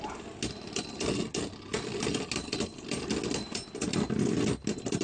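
Two Beyblade spinning tops whirring against the floor of a clear plastic stadium and clacking into each other in rapid, irregular clicks. The whirring and clacking cut off abruptly near the end.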